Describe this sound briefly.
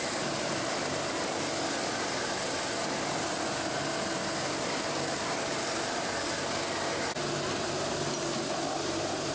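Gas blowtorch burning with a steady rushing hiss against the rind of a cheese wheel as it spins on a motorised turning machine, with the machine's motor humming underneath.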